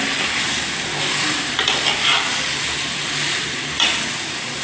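Tasajo, onion and potatoes sizzling in hot oil in a clay cazuela while a metal spoon stirs them. The spoon clicks sharply against the pot three times: at the start, about two seconds in and about four seconds in.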